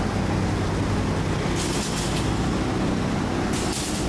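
Steady low machine hum in a welding shop, with two short hissing crackles of a MIG (wire-feed) welding arc, about two seconds in and again near the end.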